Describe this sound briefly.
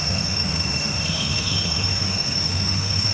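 Steady, high-pitched insect drone outdoors among trees, holding two unchanging tones.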